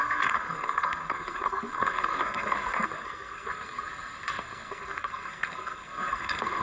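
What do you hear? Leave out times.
Scuba diver's open-circuit regulator breathing recorded underwater.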